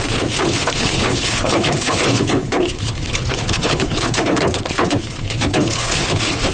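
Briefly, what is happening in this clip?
Hail and heavy rain pelting a car's roof and windshield: a dense, loud clatter of hard hits over a steady rush.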